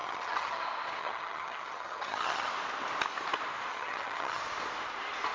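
Ice hockey skate blades scraping and gliding on the ice in a steady hiss, with a few sharp clacks of sticks and puck.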